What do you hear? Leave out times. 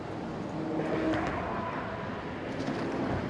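Steady traffic noise from cars driving over the drawbridge: a continuous rumble and hiss at an even level.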